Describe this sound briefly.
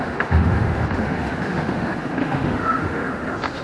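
Echoing sports-hall ambience.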